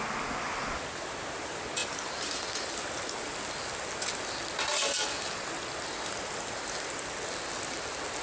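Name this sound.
cookware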